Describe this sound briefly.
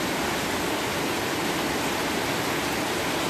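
Heavy rain pouring down steadily on trees and a flooded street, a dense, even hiss.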